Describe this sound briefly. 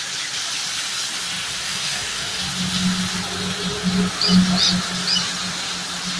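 Steady rainfall hissing.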